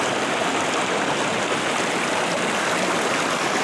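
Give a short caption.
Rushing water of a waterfall.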